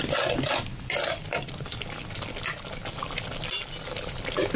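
A spoon stirring and scraping masala paste frying in a metal kadai: a run of quick scrapes and clinks against the pan in the first second and a half, then a few single scrapes, over a faint sizzle of the frying masala.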